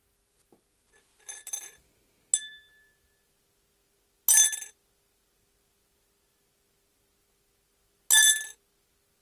Sound effects > Objects / House appliances
Throwing a spoon into an empty glass
I throw an empty steel spoon into an empty glass. This audio is presented exactly as recorded, with no editing, processing, noise reduction or added effects
spoon, kitchen, glass